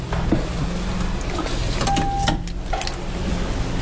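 Toyota Supra driver's door being swung open, with latch and handling clicks, over a steady low hum. About two seconds in there is a short single beep.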